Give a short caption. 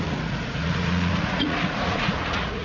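Maruti Suzuki Gypsy's engine running under load as it drives up and over a muddy, rocky off-road obstacle close by, its pitch rising and falling with the throttle.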